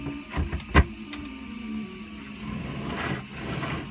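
Large 3D-printed plastic ring parts being handled and shifted by hand: a few sharp plastic knocks and clicks in the first second or so, the loudest about a second in, then a scraping rustle of plastic about three seconds in, over a faint steady hum.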